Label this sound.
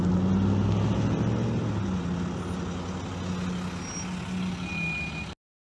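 vehicle engine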